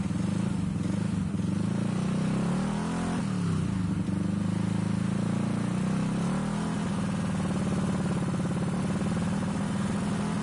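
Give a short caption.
Yamaha Aerox scooter's single-cylinder engine running on an ECU map tuned for a rumbling 'helicopter' idle, its revs rising and falling over and over as the throttle is blipped.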